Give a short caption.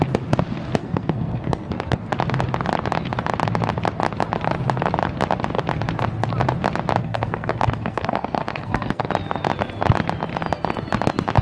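Daytime fireworks finale.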